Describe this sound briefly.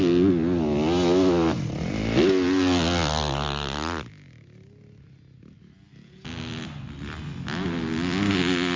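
Dirt bike engines revving hard and shifting as the bikes accelerate and corner past on a motocross track, in a run of short clips; the engine pitch climbs and falls over and over.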